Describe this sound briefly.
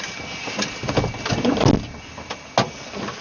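A run of irregular clicks and knocks.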